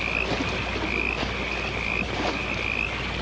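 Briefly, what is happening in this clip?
A chorus of frogs calling steadily, a high pulsing trill repeating over and over without pause, over a low steady hum.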